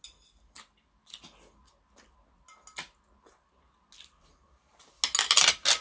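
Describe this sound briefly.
Metal spoon scraping and clinking against a ceramic bowl during a meal, with soft chewing between.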